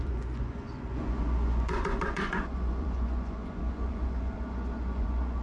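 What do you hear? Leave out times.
Soft scraping as roasted pumpkin flesh is scooped from its shell.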